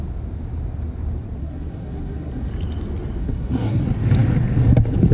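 Wind buffeting the microphone as a steady low rumble, with handling knocks and rustles growing louder over the last couple of seconds.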